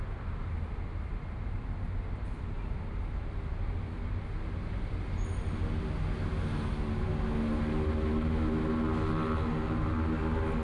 Night in the park, Traffic Sound
Please turn up the volume
Binaural recordings, Zoom H4n+ Soundman OKM II